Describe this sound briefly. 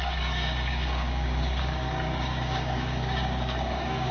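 Scania R520's V8 diesel engine running steadily at low revs.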